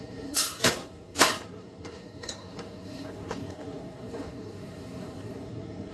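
Metal parts of a steel PC tower case being handled: three sharp clanks close together about half a second in, then light scattered clicks and rattles.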